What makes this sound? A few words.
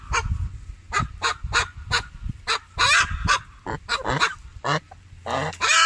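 goose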